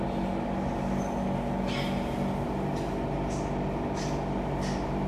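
Inside a Siemens C651 electric train: a steady electrical hum made of several tones, with a string of short hissing ticks starting about one and a half seconds in.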